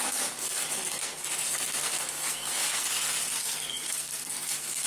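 Clear plastic bag rustling and crinkling as it is pulled up and off an espresso machine, with sharper crackles among the steady rustle.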